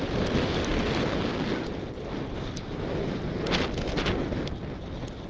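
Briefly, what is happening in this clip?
Wind buffeting a helmet camera's microphone on a fast mountain-bike descent, over the rumble of tyres on a dirt trail.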